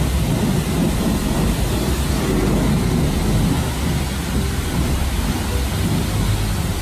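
Self-serve car wash pressure wand spraying water onto a car: a steady hiss of high-pressure spray.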